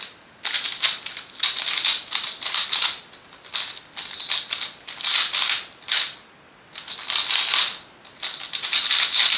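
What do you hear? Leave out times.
3x3 speedcube being turned fast by hand during a speedsolve.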